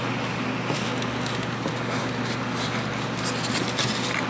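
Plastic front grille being worked loose by hand: light scraping and faint ticks, then a sharp click about four seconds in as the locking tab gives, with a few smaller clicks near the end. A steady low hum runs underneath.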